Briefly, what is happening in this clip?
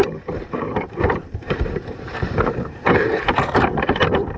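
Muffled water noise and dense, irregular knocks and clunks picked up by an underwater camera in its waterproof housing, fixed to a crab trap on the sea bottom.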